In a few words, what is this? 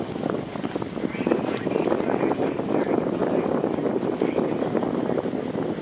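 horse hooves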